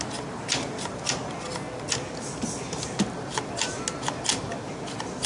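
Irregular sharp clicks and clacks, about a dozen, the loudest four standing out, as metal parts of a gun action and its rod lever are handled and fitted into a wooden stock.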